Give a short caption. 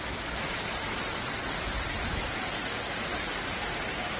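Waterfall cascading down a steep rock face, heard close up: a steady rush of falling and splashing water.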